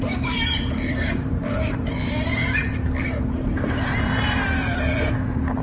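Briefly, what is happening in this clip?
Recorded pig calls played through a phone's speaker: a string of short calls.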